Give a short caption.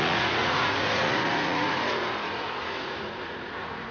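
Drag-race V8 engines at full noise: a 1971 Chevelle's engine held at high revs through a burnout.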